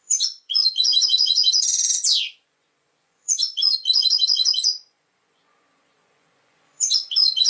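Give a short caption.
European goldfinch singing in short phrases of rapid twittering notes.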